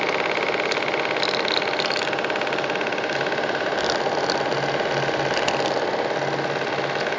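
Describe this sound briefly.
Pullmax reciprocating sheet-metal machine running steadily while a short steel strip is fed through its gutter-forming tool to press a gutter profile.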